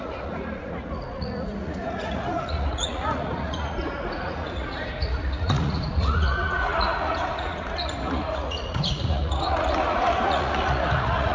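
Volleyball match sound in a large, echoing gym: players' and spectators' voices blend into a steady background, with a few sharp volleyball hits spread through it.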